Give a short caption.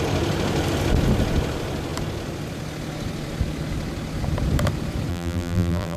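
Land Rover Discovery 4 engine running at low revs as it crawls over a rutted, eroded off-road track, with scattered knocks and clunks from the tyres and suspension on the uneven ground.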